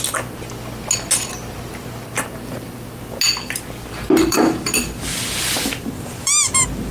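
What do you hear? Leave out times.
Eating sounds: a fork and chopsticks clinking and scraping against a glass bowl of noodles in many short, sharp taps, with slurping and chewing in between.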